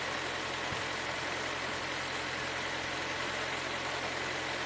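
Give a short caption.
Tractor engine running at a steady speed, a loud, even drone with a low hum, as it pulls the mounted boom sprayer along the rows.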